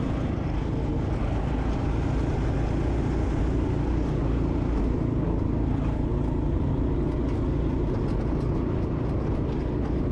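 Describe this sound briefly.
Off-road go-kart engine running steadily at racing speed, heard from aboard the kart, under a dense rushing noise from the ride over the dirt track.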